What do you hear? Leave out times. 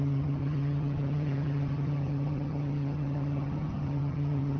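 A 1982 Chevrolet C10's 350 V8 with dual exhaust running steadily as the truck cruises on the highway, heard from inside the cab over tyre and road noise.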